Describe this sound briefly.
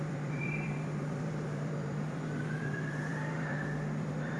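Steady low electrical hum with an even hiss of room noise behind it, and a few faint short whistle-like tones.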